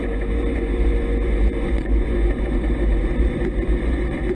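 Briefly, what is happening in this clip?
IMCA Hobby Stock dirt-track race car's engine running loud and steady at speed, heard from inside the car, with a heavy low rumble.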